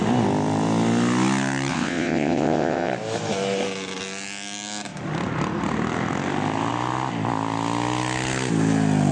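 Off-road motorcycle engines being ridden past, the engine pitch repeatedly climbing with throttle and gear changes, then falling away.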